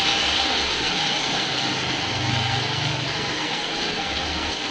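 Hot sunflower oil sizzling steadily as a batter-coated breadfruit slice deep-fries, with a low hum underneath for a second or so in the middle.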